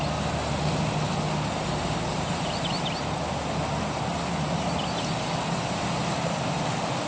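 Outdoor ambience: a steady background hiss with a low hum under it, and a few faint, short, high chirps near the start, about three seconds in and about five seconds in.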